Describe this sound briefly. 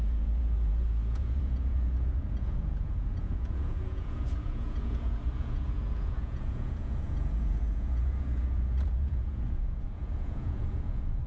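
A car driving slowly through city traffic, with a steady low rumble of engine and road noise.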